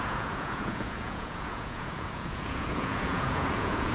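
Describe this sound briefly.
Steady road traffic noise, cars running past one after another with slow swells in level.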